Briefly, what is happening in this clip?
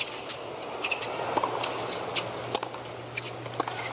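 Tennis stadium crowd ambience between points: an even murmur with many scattered sharp clicks throughout and a low steady hum underneath.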